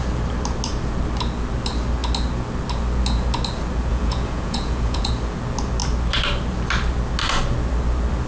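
Computer mouse clicks and keyboard key presses at an irregular pace, about a dozen sharp clicks, with a few louder key strokes about two-thirds of the way through, over a steady low hum.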